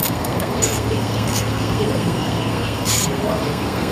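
Open-air ambience with faint bird calls and a steady background hiss, broken by several short sharp ticks, the loudest about three seconds in.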